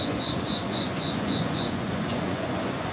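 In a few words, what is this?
animal call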